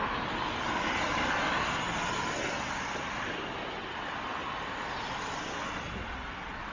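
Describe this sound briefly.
Road traffic beside a bicycle: a car passes.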